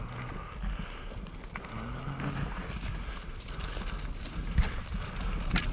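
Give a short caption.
Mountain bike ridden along a dirt singletrack: wind rumbling on the microphone, tyres rolling over dirt and leaf litter, and the bike knocking and rattling over bumps throughout.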